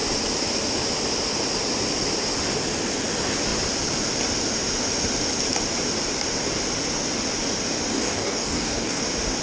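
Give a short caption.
Steady rushing of a small waterfall spilling into a shallow rocky stream.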